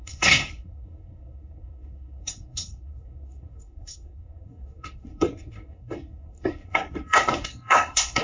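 Hand disassembly work on a dirt bike: a short hiss about half a second in, then scattered light ticks, and from about two-thirds of the way through a quickening run of small metallic clicks and knocks, loudest near the end, as the radiator fan shroud, bracket and its fasteners are worked loose and handled.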